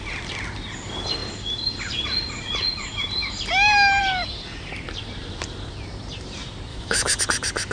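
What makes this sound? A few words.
cat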